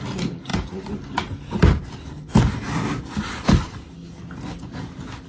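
Cardboard shipping box being handled and opened: three sharp knocks about one and a half, two and three and a half seconds in, with smaller clicks and rustling between them.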